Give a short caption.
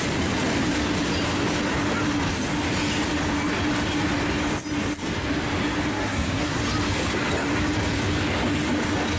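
Loaded freight cars of a coal train rolling past at close range: steady wheel-on-rail rumble and clatter with a continuous whine running underneath.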